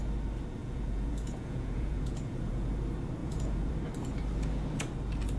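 Scattered sharp clicks of someone working a computer, about a dozen at uneven intervals, over a steady low hum.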